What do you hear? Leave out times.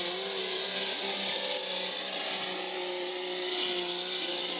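Modified diesel pickup truck engine running flat out under heavy load while it pulls a weight-transfer sled, with thick black smoke showing it at full fuel.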